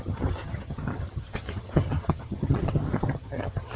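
A horse walking down a packed-snow path: an uneven run of muffled hoof falls, a few each second.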